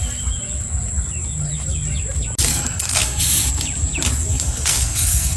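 Leaves and thin branches rustling and brushing in several short bursts, sharpest twice in the second half, over a steady low rumble and a faint steady high whine.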